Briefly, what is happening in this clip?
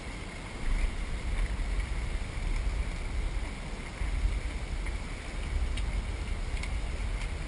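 Low rumbling gusts of wind on the microphone, coming and going, over quiet open-water ambience around a kayak, with a faint steady high whine.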